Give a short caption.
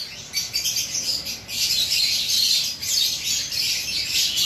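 Many small aviary birds chirping and twittering together in a dense, continuous high-pitched chatter.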